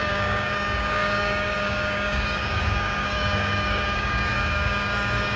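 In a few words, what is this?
electric fan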